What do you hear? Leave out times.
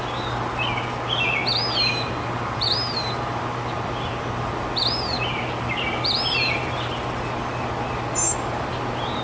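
Mockingbird singing a string of short, varied chirping phrases.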